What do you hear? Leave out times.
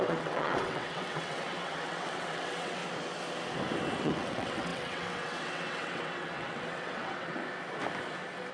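Volvo EC700B LC crawler excavator's diesel engine running steadily under load, with a constant hydraulic whine.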